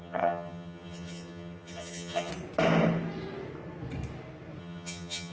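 A spatula knocking and scraping against a pan of cooked rice as a hollow is dug in the middle: a few sharp knocks, the loudest nearly three seconds in, with clusters of lighter clicks around it and near the end.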